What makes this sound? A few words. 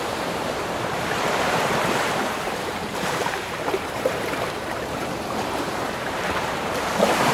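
ocean waves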